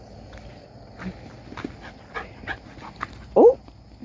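A young dog gives one short, loud rising whine or yip near the end, after a few faint footsteps on dry, straw-strewn ground.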